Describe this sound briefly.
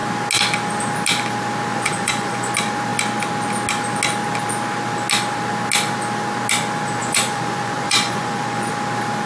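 A sleeping dog tapping while she dreams: sharp, irregular clicks, some in quick pairs.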